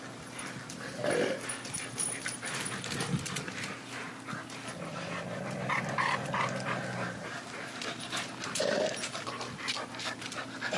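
Shar-Pei/Mastiff mix and Boston Terrier play-wrestling over a ball: scattered short, quiet sounds from the dogs, with a louder one about eight and a half seconds in and another just before the end.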